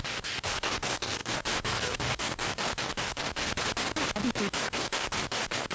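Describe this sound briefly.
Radio static from a spirit box sweeping through radio stations.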